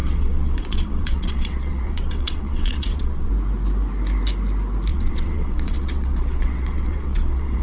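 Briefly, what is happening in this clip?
Small 3D-printed plastic case being handled and taken apart: scattered light plastic clicks and knocks.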